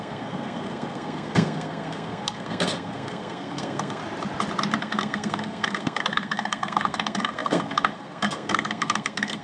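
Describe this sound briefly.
Heavy truck diesel engine idling steadily.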